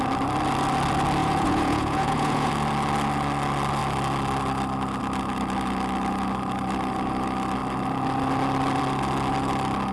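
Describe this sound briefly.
Motorcycle engine running under way, its pitch stepping up and down with throttle and gear changes, with rushing wind and a steady whine over it, heard from a camera on the bike.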